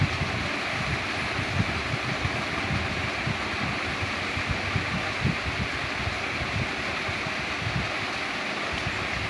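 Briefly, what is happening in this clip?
Steady hiss with irregular low rumbling, like air buffeting the microphone.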